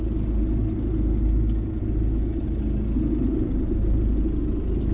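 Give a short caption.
John Deere 5070M tractor's four-cylinder diesel engine running steadily at low revs, about 1100 rpm, heard from inside the cab while it pulls a sprayer slowly across a field.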